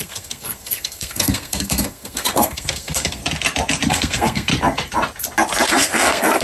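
Piglets' small hooves clicking and tapping quickly on a bare wooden floor as they trot about, getting busier about a second in, mixed with soft piglet grunts.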